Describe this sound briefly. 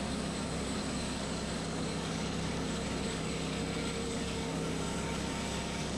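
Engine-driven portable sawmill running steadily under load as its blade cuts through a bundle of upright log rounds, sawing off thin wood cookies.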